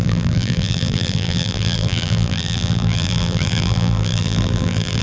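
An animal giving a quick series of short, high calls that rise and fall in pitch, about two a second, starting about half a second in, over a steady low rumble.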